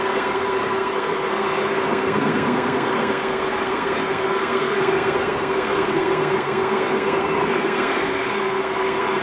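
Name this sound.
pressure washer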